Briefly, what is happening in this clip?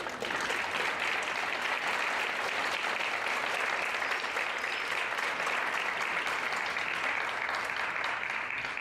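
Concert audience applauding.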